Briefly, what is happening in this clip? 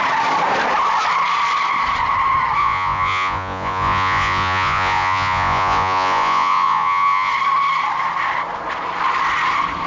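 3.2-litre V6 Vauxhall Omega limousine drifting in circles, its rear tyres screeching loudly and steadily under the running engine.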